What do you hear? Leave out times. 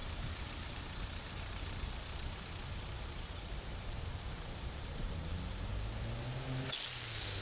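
City street traffic rumbling, with a vehicle's engine rising in pitch as it accelerates.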